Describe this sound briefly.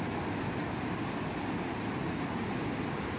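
Fast, shallow river water rushing and foaming over broken white water, a steady, even rush with no let-up.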